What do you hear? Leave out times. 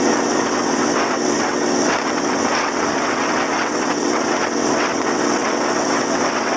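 Motor scooter engine running steadily at cruising speed, heard from the rider's seat, under a constant rush of wind and road noise.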